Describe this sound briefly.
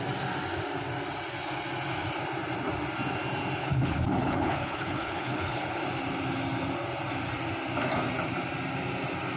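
Kobelco hydraulic excavator's diesel engine running under load through its dig-swing-dump cycle, with sand and gravel rushing and rattling over a steel screen into a dump truck's bed.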